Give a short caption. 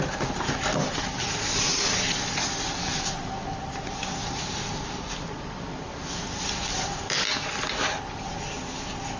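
Unpacking sounds: a few light knocks and clinks as a metal ReFa CAXA RAY facial roller is set into its box tray.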